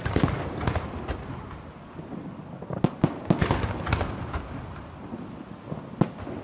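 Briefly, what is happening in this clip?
Aerial fireworks display by Scarsella Fireworks.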